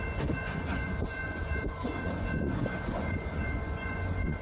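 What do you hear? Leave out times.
Freight train of boxcars and covered hoppers rolling past over a road crossing.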